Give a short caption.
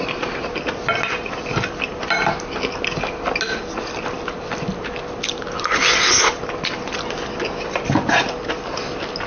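Close-up eating sounds: chewing and biting, with a wooden spoon clicking and scraping on a ceramic plate in many short, sharp strokes.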